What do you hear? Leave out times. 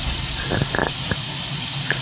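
Chopped vegetables (onion, tomato, peas, carrots) sautéing in oil in a non-stick pan, sizzling faintly and steadily, with a few short scrapes and taps of a spatula stirring them.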